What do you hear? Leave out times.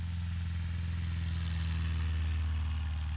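Single-engine high-wing light aircraft's piston engine and propeller at full power on the takeoff run.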